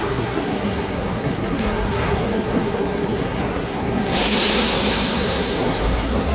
Medellin Metro Walla Calm FormatA
Walla from a Medellin's metro station in a calm day Ambisonics Format A. Recorded with Zoom H3-VR.
Ambience, Waiting-Subway, Subway, Walla, Metro-Calm, Crowd